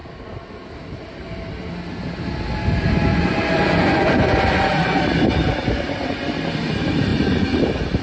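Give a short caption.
Locomotive-hauled DSB double-deck passenger train passing along a station platform. It grows louder as it approaches.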